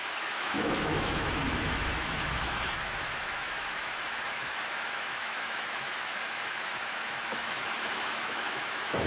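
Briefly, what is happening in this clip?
Steady heavy rain.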